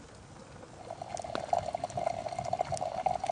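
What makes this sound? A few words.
pouring water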